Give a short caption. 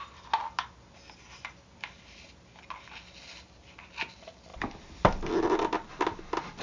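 Clicks and clatter as the portafilter is fitted to a small Moritz espresso machine.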